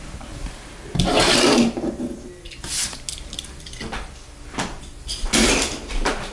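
Die-cast Hot Wheels cars clattering on plastic track: a short rattling rush about a second in, then several sharp knocks, the loudest about five and a half seconds in.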